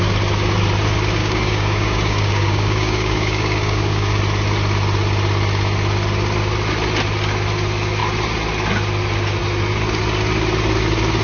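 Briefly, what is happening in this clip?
Yanmar ViO mini excavator's diesel engine running steadily as it digs and loads soil, its pitch shifting slightly now and then.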